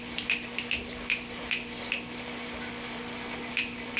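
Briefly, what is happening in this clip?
A series of about a dozen sharp clicks, irregularly spaced.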